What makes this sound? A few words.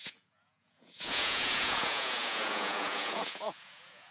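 rocket motor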